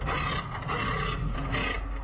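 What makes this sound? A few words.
hand tool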